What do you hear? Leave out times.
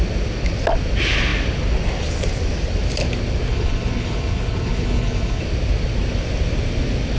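Shallow river water running steadily over a rocky riffle, with a low rumble underneath.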